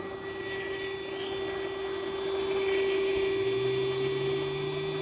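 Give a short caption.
Portable wet/dry shop vacuum running steadily, pulling bees through a hose into a bucket bee vacuum.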